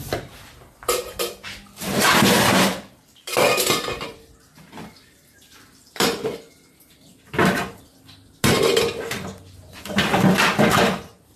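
Metal scrap clattering in a large metal pot as it is rummaged through and pieces are pulled out, in about half a dozen separate bursts with short pauses between.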